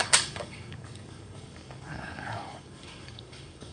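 Two sharp plastic clicks in quick succession as the magazine of a D'Cobra spring-powered AK-47 toy airsoft rifle is pushed home into the magazine well. A brief soft rustle follows about two seconds in.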